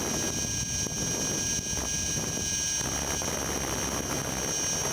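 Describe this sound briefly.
Electric RC helicopter in flight, heard from a camera mounted on its frame: a steady high whine over loud, continuous rotor and motor noise, with wind rush that thins and swells in places.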